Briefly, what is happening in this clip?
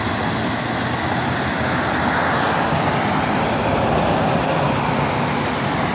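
Steady rush of a small stone waterfall splashing into a pond.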